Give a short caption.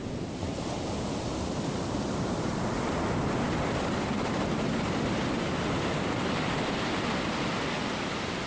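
Ocean surf.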